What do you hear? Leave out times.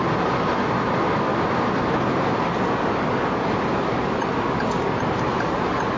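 Peugeot 208 1.2 PureTech at motorway speed, heard inside the cabin: a steady hiss of tyre and wind noise over the engine.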